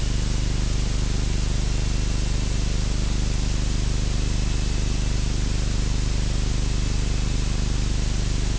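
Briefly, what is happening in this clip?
Cessna 172's engine and propeller at reduced pattern power, a steady low drone under hiss, heard muffled through the cockpit intercom audio, with a faint steady high whine.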